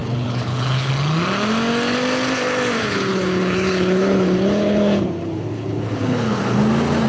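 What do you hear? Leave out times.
Engines of lifted mud-bogging trucks on huge tyres running hard and revving as they plough through deep mud, in several short clips cut one after another. The engine note holds fairly steady for long stretches.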